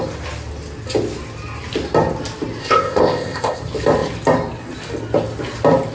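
Raw chicken being mixed by hand with a spice marinade in a stainless steel bowl: repeated knocks, irregular at roughly two a second, as the hand and the meat hit the bowl, each ringing briefly.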